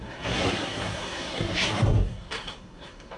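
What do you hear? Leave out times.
Wooden fence panels scraping and knocking inside a van's cargo area as they are slid out: a scraping rush.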